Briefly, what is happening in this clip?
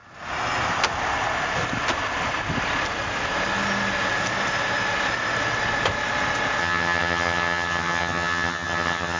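Heavy-duty wrecker's diesel engine running steadily under load, with a high, steady whine over it, as its cables pull an overturned dump truck back onto its wheels.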